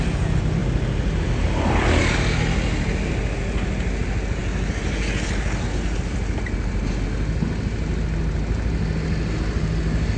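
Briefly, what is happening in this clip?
Long-reach hydraulic excavators' diesel engines running steadily while dredging mud.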